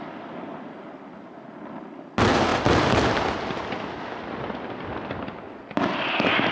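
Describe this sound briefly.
Fireworks display.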